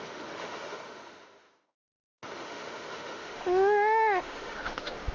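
Beaver whining over trickling, splashing water. The water sound fades out for under a second and comes back, then one loud whine, rising and then falling, sounds about three and a half seconds in, followed by a few faint clicks.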